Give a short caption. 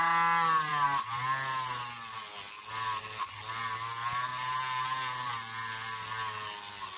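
Homemade disc sander's 775 DC motor running fast with a steady whine, along with a grinding hiss as the jaws of a pair of cutting pliers are sanded on the disc.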